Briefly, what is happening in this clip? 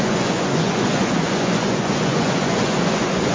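Steady, even rushing noise of a sightseeing boat under way on a canal, its motor and the water's wash blending into one sound.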